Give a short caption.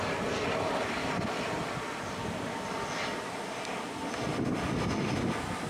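ATR 72-600 twin-turboprop airliner flying low overhead on landing approach: a steady propeller drone with a high tone that drops a little in pitch as the aircraft passes and moves away. Louder rough rushing swells come and go through it.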